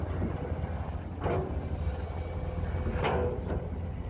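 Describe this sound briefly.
Excavator and dump truck diesel engines running with a steady low rumble and a wavering whine.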